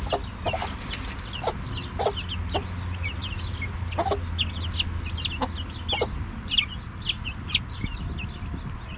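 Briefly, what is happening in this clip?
A hen clucking while her chicks peep with many short, high calls as they feed, and a few quick runs of sharp clicks.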